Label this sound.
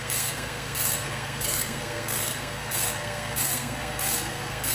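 ratchet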